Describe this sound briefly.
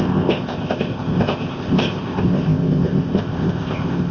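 Freight train of double-stack intermodal well cars rolling past: a steady noise of steel wheels on rail, dotted with irregular clicks and knocks from the wheels and couplers.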